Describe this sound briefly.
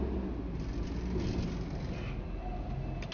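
Hong Kong double-decker electric tram running, heard from inside: a steady rumble of steel wheels on the rails with a faint whine.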